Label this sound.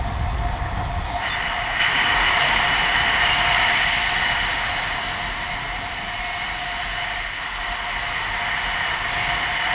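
wind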